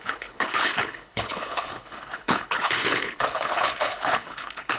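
Cardboard model kit boxes being handled and moved on a shelf: irregular scraping and rustling of card with several sharp knocks.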